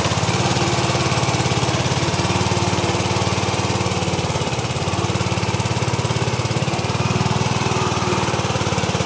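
Sears garden tractor's Craftsman gasoline engine running steadily under load as it pulls a moldboard plow through soil, its pitch sagging briefly a couple of times around the middle.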